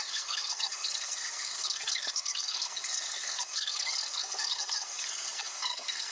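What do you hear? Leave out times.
Heat gun running, blowing hot air onto a Delta shower mixing valve's brass body to expand the metal and loosen a cartridge stuck by calcium build-up. A steady rush of air with a wavering high-pitched whistle over it, louder in stretches.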